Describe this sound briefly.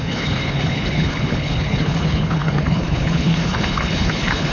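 A train running out of sight: a steady low rumble that grows slowly louder, with a faint high whine over it.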